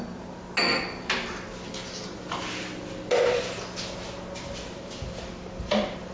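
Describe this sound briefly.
Dishes and cutlery clinking as tableware is handled on a table: about five separate knocks with brief ringing.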